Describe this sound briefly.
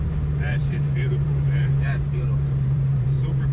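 Lexus RC's engine droning steadily at freeway cruise with road rumble, heard from inside the cabin.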